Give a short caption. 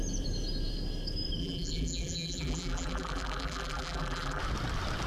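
Birds calling with short whistled notes over a low rumble.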